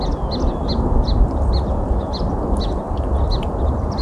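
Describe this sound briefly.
A flock of birds calling: many short chirps and chatter, close together and continuous, over a steady low background rush.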